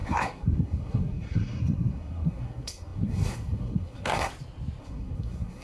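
Craft materials being handled on a cutting mat: PVC foam board pieces, a plastic squeegee and a utility knife are picked up and set down. This gives a few sharp taps and clicks over a low steady background rumble.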